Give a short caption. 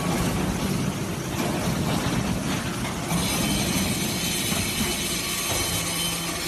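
Hydraulic briquetting press for aluminium scrap chips running: a steady low hydraulic-pump hum under loud, continuous mechanical noise that changes character several times as the machine works.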